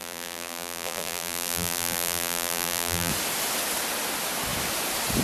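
Hands washing raw chicken wings in a plastic bowl of water, with soft splashes and handling thuds, over a steady outdoor hiss that grows louder about one and a half seconds in.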